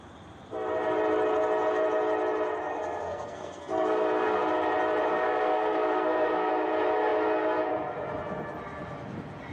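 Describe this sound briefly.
A Norfolk Southern GE AC44C6M diesel locomotive approaches at the head of an intermodal train, its rumble building.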